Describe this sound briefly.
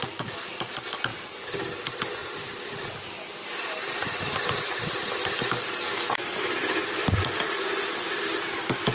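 Woodworking tool work.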